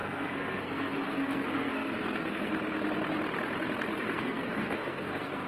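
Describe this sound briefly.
Vintage excavator's engine running steadily.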